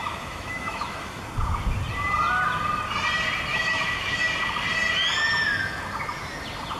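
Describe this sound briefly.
A chorus of forest birds.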